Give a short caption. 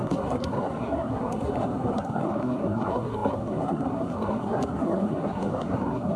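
GE dishwasher running its cycle: a steady rush of water spraying and sloshing inside the tub, with a steady low hum beneath it.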